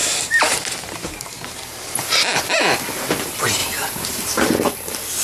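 A bulldog making a series of short vocal sounds. The longest, about two and a half seconds in, slides down in pitch.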